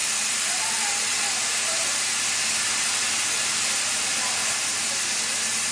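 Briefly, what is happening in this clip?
Triple-torch CNC bevel cutting head cutting through metal plate: a loud, steady hiss from the torch jets.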